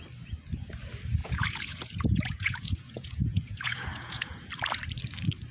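Shallow water sloshing and splashing lightly at a muddy shoreline, in short irregular splashes with low thumps between them.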